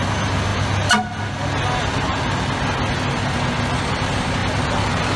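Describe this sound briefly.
Fire trucks' diesel engines running as the rigs pull away through city streets, with traffic noise throughout.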